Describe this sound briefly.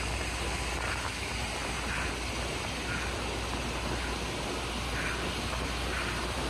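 Loram rail grinder train passing close by with its grinding stones working the rails: a steady grinding hiss over a low rumble, with faint regular clicks.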